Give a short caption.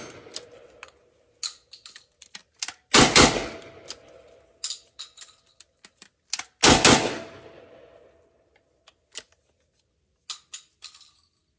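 12-gauge side-by-side double-barrel coach gun being fired.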